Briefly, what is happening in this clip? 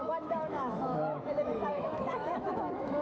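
Several people's voices talking over one another: lively chatter.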